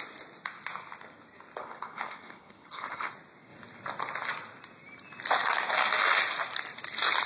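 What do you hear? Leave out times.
Footsteps crunching and scuffing over debris-strewn floor and paving.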